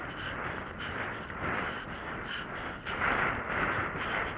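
A horse cantering, its breathing blowing out in a repeating rhythm with its strides, mixed with hoofbeats and wind rushing over the rider-mounted camera's microphone.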